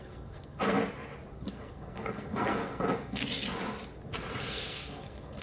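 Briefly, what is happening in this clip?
Hands handling small plastic kit parts and their packaging.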